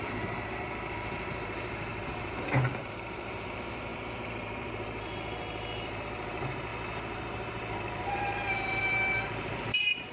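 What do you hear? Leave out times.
Crawler excavator's diesel engine running steadily under working load while it digs and swings loads of sand.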